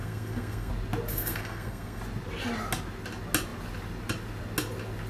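A rolling pin rolling out fondant on a worktop, with a few sharp clicks and knocks as it taps the counter, over a steady low hum.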